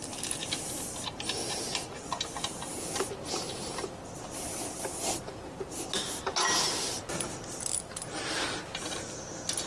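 Hand ratchet wrench working the perimeter fasteners of a Twin Disc torque converter housing: repeated short spells of fast ratchet clicking with small metallic clinks, and one sharp metal clink about six and a half seconds in.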